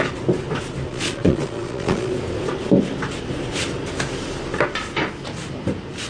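Rolling pin working stiff manti dough on a board: soft rubbing with scattered light knocks, the loudest about two and a half seconds in.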